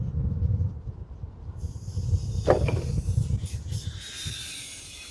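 Rental electric scooter rolling along a path: a steady low rumble of wind on the microphone and wheel noise, with a hiss joining in about one and a half seconds in and a short rising tone near the middle, fading somewhat toward the end.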